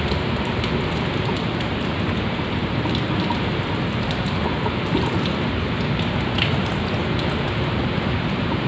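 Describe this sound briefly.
Steady hiss of water, with a few light clicks and drips scattered through it.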